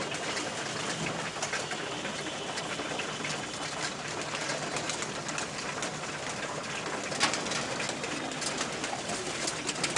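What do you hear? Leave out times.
A crowded cage of domestic pigeons at feeding time.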